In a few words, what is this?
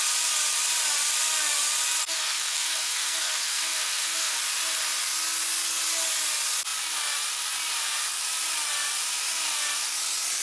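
angle grinder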